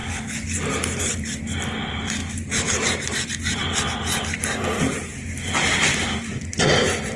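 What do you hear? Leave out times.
A knife cutting a large blue catfish's fillet away from the rib cage in quick short strokes: a soft, rapid, irregular scraping of blade on flesh and rib bones.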